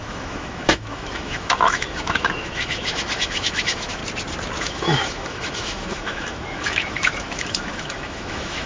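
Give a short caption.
A knife blade chopping into wood.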